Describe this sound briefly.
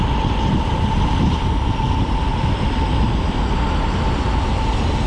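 Wind buffeting the microphone of a handlebar-mounted camera on a road bike descending at speed, with tyre noise on asphalt.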